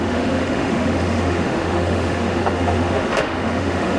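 Steady low hum and mechanical background noise around an automatic feed drill-drive-rivet machine while a wooden board is slid into its infeed, with one sharp click about three seconds in and a fainter tick just before it.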